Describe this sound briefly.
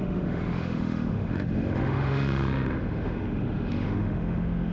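Polaris General XP4 side-by-side's twin-cylinder engine and drivetrain running steadily while driving on a dirt trail, its pitch rising and falling gently with throttle and speed.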